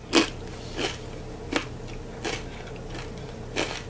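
A person chewing a mouthful of crusty buttered olive bread, with about five irregular crunches as the crust is bitten down.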